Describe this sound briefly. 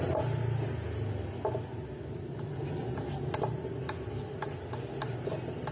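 Screwdriver working the metal neck-plate screws on the back of an electric guitar.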